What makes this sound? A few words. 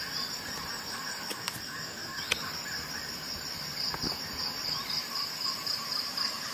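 insects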